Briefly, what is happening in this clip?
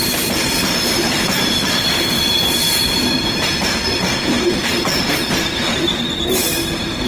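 LNER InterCity 225 train passing, its Mark 4 coaches led by driving van trailer 82205.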